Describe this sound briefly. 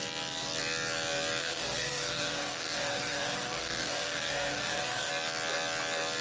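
Electric dog-grooming clippers running steadily with an even motor hum while shaving a curly-coated dog's thick coat down short.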